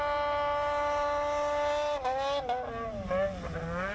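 Snowmobile engine running hard at a steady high pitch as the sled skims across open water on a flooded field. About two seconds in, the note drops and then wavers up and down.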